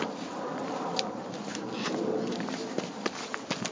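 Footsteps on rock as hikers walk down a trail: irregular steps with a few sharp clicks of shoes on stone.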